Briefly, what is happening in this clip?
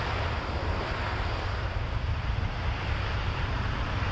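Airliner jet engines running close by at the runway: a loud, steady rush of engine noise.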